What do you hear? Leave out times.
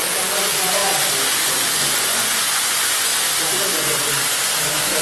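Floodwater from a heavy downpour rushing across a floor and pouring down a stairwell, a steady loud hiss of running water.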